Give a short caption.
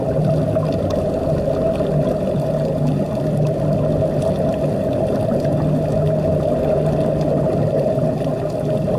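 Steady, muffled underwater rushing noise with a constant low hum, as machinery noise carries through the water to a submerged camera.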